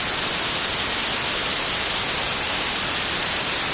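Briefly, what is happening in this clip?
Steady white noise: an even, unchanging hiss, brightest in the treble.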